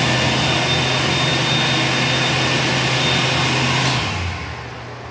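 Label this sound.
hand dryer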